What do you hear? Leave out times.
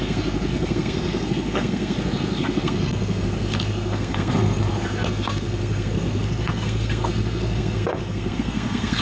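Steady outdoor background with a low, engine-like hum throughout.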